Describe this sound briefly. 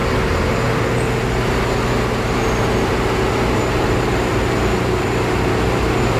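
Caterpillar marine diesel engine running steadily in the boat's engine room, a loud even drone with a constant low hum.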